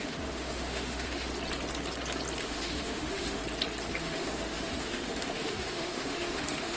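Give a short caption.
Flour-dredged chicken pieces deep-frying in oil at 350 °F.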